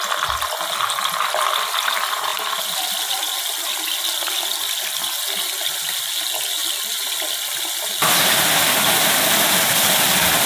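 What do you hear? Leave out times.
Potato-and-corn balls deep-frying in hot oil in a pan.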